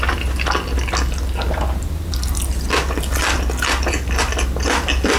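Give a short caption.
Close-miked eating of cold milmyeon wheat noodles in broth.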